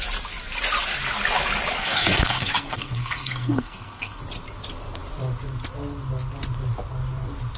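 Water splashing and trickling in a plastic tub as fish are washed by hand under a tap, with the loudest splash near two and a half seconds in. Afterwards softer dripping and small wet clicks.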